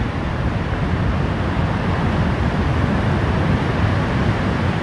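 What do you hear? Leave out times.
Waves breaking on a sandy beach, a continuous rush of surf that rises and falls gently as the waves come in.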